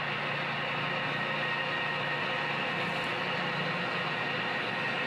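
HO-scale model Union Pacific diesel locomotives running along the layout's track, a steady, even running sound with a constant high tone and a low hum.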